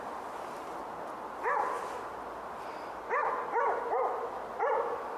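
A dog barking: six short barks, spaced irregularly, several in quick succession in the second half.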